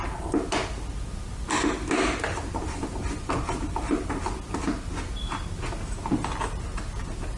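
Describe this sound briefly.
Phillips screwdriver turning out small screws from a motorcycle's plastic tool tray, with scattered light clicks and taps of metal and plastic.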